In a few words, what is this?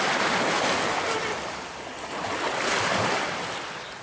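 waves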